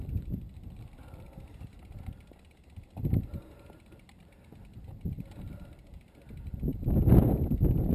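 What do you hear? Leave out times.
Mountain bike ridden over a rough dirt and rock singletrack: a rumbling, rattling ride noise from the tyres and bike over bumps and stones.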